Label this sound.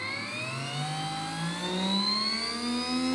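DC motor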